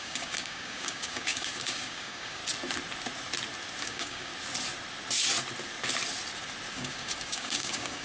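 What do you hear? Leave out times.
A sheet of plain paper being folded and creased by hand for an origami boat: irregular small crinkles and sharp taps.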